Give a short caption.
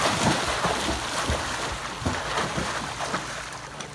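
Swimmers kicking and stroking hard across a pool, churning up splashing water.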